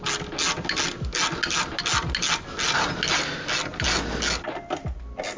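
Hand ratchet clicking in short, irregular strokes, with metal scraping, as the steering rack's mounting bolts are run down but not torqued.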